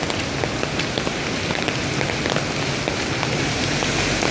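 Rain falling on an umbrella overhead: scattered sharp drop taps over a steady hiss of rain. A higher hiss builds near the end.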